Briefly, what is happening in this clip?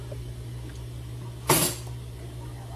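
Strawberry liquid scooped with a plastic measuring cup from a glass measuring jug and poured into a stainless steel bowl.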